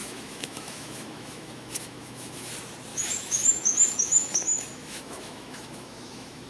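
A bird calling: a quick run of about five short, high-pitched chirps about halfway through, over quiet outdoor background.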